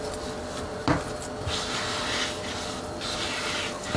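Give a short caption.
Bread dough being kneaded by hand on a floured countertop.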